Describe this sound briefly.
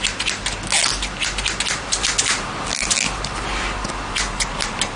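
Hairdressing scissors snipping close to the microphone in quick, irregular runs of sharp clicks, with a few louder strokes now and then.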